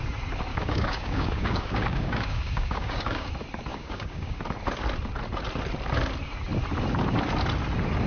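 Mountain bike riding down a dirt singletrack: wind buffeting the microphone with a steady low rumble, tyres rolling over dirt and leaves, and frequent irregular rattles and clacks from the bike over roots and stones.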